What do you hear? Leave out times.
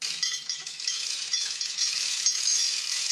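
Metal tools and parts clinking and knocking against each other.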